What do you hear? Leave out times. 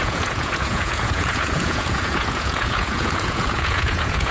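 Speedboat under way, heard from on board: a steady low engine rumble under the rushing hiss of water and wind along the hull.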